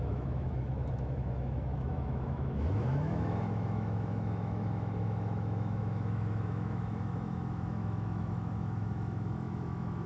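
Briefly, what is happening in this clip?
Microlight aircraft's engine and propeller running at full takeoff power during the takeoff roll, heard from inside the cockpit as a loud, steady drone.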